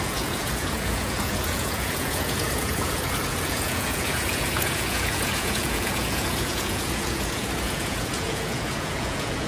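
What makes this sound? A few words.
fountain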